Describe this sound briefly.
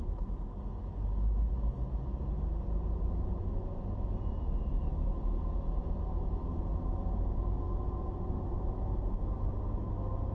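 Car cabin noise picked up by a dashboard camera: a steady low road and engine rumble while driving.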